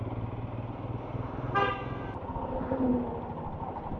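Motorcycle engine and road noise while riding, with a vehicle horn sounding once for about half a second near the middle.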